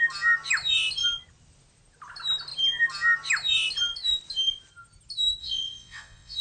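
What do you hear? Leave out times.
Saddleback (tīeke) calling.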